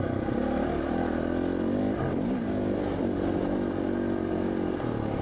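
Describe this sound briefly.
Dirt bike engine running under the rider's changing throttle, its pitch rising and falling as it climbs and drops through the revs on a dirt trail.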